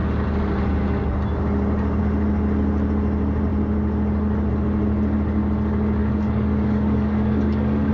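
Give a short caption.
Caterpillar 988 wheel loader's diesel engine running steadily under load as the loader moves.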